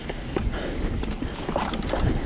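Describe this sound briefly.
Mountain bike running down a rough trail: a steady rumble of tyres over dirt and stones.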